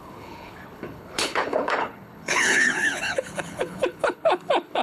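Claw hammer striking nails into a wooden board: a few separate blows about one and a half seconds in, then a fast run of about ten quick strikes near the end. A short wavering, pitched, voice-like sound is heard for about a second in the middle.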